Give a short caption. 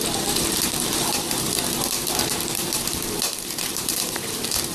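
Meat skewers sizzling and crackling over the glowing charcoal of a Femor smokeless tabletop grill.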